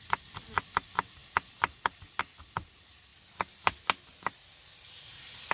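Kitchen knife chopping garlic on a cutting board: sharp knocks of the blade striking the board, in quick runs of several strokes with short pauses between them.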